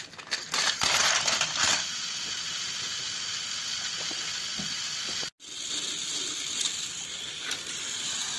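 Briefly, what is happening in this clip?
Battery-powered Plarail-style toy train engines running on plastic track: a steady high motor whir with gear clatter, the engines pushing against each other nose to nose.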